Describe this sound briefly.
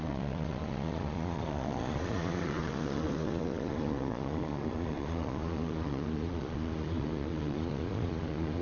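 Highway traffic passing a moving bicycle: cars and trucks driving by, with wind rushing over the camera microphone.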